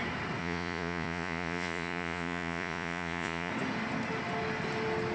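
Car driving slowly, heard from inside the cabin: a steady hum of engine and tyre noise, with a couple of faint clicks.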